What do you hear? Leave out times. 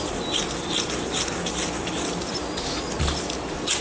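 Gloved hands rolling a soft, bean-paste-filled doughnut dough ball into an oval and pressing it on a work surface.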